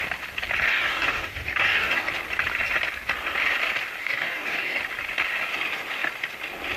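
Touring skis sliding and crunching over firm snow as a climber skins uphill, a rasping scrape about once a second with each stride. Near the end a steady hiss cuts in abruptly.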